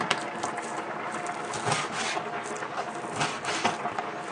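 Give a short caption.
Cleaver chopping raw chicken on a plastic cutting board.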